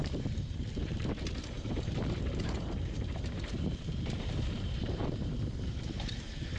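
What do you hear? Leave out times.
2014 Yeti 575 full-suspension mountain bike riding down a dirt trail: tyres rolling over dirt with frequent rattles and knocks from the bike over rough ground, under a continuous wind rumble on the action camera's microphone.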